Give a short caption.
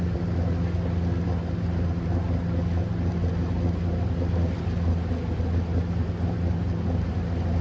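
Motorboat engine running steadily underway, a constant low drone, with the propeller wash churning and splashing behind the stern.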